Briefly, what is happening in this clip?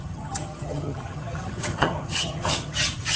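A large whole fish being scaled with a blade on a plastic cutting board.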